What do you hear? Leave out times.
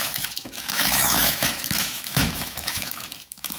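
Plastic wrap and packing on a cardboard parcel being cut with a utility knife and torn off, the film crinkling, in irregular rips and scrapes with short pauses.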